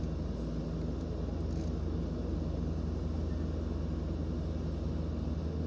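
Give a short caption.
Heavy-equipment diesel engine running at a steady speed.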